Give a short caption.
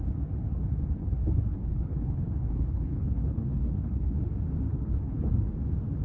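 Road noise inside a car cruising at highway speed: a steady low rumble of tyres and engine heard from the cabin.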